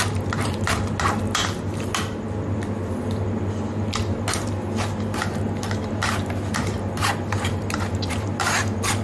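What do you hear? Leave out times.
Metal ladle scraping and pressing soaked tamarind pulp against a stainless-steel mesh strainer, with frequent irregular scrapes and clinks of metal on metal. This is the pulp being rubbed through the sieve to extract the tamarind paste.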